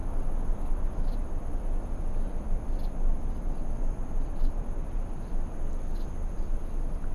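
Insect chorus holding two steady high-pitched tones, with a short high chirp repeating about every second and a half, over a steady low rumble.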